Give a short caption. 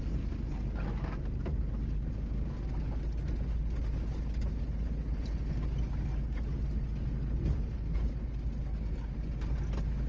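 Car driving noise heard from inside the cabin: engine and tyres make a steady low drone, with scattered knocks and rattles from the body over the bumpy dirt track.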